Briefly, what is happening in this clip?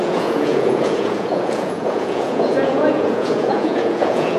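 Footsteps and indistinct chatter of a group of people walking through a long concrete tunnel.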